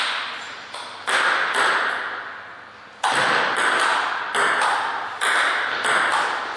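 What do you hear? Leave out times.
Table tennis ball knocking back and forth between bats and table in several fast rallies.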